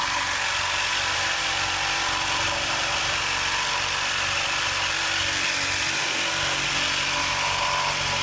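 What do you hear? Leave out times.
Corded reciprocating saw running continuously, cutting through rough-sawn lumber.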